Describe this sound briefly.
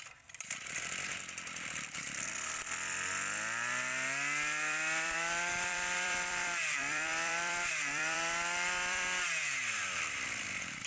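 Maruyama MBS 2630T brush cutter's two-stroke engine pull-started by its recoil cord.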